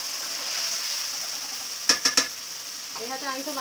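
Steel spatula clinking sharply against steel dishes three times in quick succession, just after two seconds in, over a steady high hiss.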